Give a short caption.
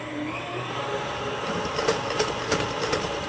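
Electric stand mixer motor running steadily with a wire whip in heavy cream, whipping it toward stiff peaks.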